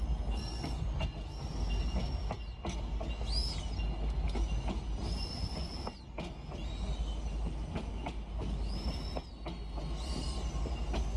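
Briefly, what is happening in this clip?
Amtrak Cascades passenger train rolling slowly into a station over a steady low rumble. First comes the diesel locomotive.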